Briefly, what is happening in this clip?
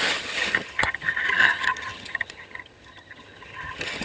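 Dry leaf litter rustling and crunching as the camera moves over the forest floor beside a dead wild turkey, with handling knocks.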